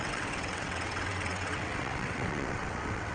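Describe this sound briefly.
Steady rolling noise of a bicycle riding over paving slabs.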